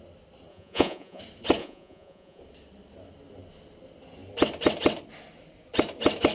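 Airsoft guns firing sharp snapping shots: two single shots, then two quick bursts of about four shots each.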